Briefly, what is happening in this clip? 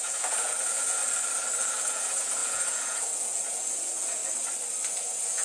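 Two small ball-shaped spinning tops whirring on a plastic battle arena, heard as a steady high hiss.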